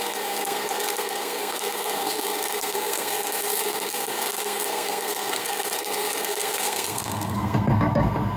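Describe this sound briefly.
Luncheon meat slices sizzling in a nonstick frying pan, with a wooden spatula scraping as they are turned.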